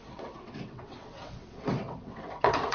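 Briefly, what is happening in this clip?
Hands fitting a new switch into an electric heater's metal housing: rustling and scattered small clicks and knocks.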